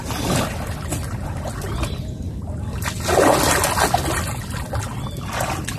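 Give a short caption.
Water splashing and sloshing as a man wades through shallow water and scoops at it with his hands.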